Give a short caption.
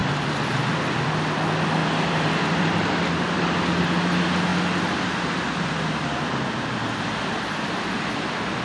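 Steady outdoor rush of traffic and vehicle noise.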